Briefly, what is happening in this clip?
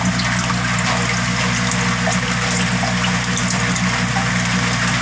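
Saltwater aquarium's water pump running steadily with a low hum, and water circulating and bubbling at the surface.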